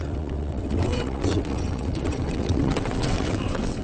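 Inside the cabin of a vehicle driving on a dirt road: a steady low rumble of engine and tyres with frequent clicks, knocks and rattles as it bounces over the rough surface.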